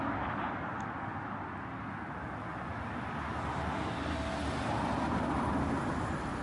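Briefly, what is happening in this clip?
A car passing close by.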